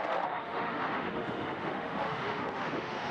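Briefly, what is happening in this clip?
An Avro Vulcan's four Rolls-Royce Olympus turbojets as the delta-wing bomber flies past low.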